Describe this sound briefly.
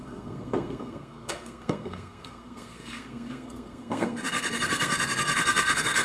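A few faint clicks of kitchen handling.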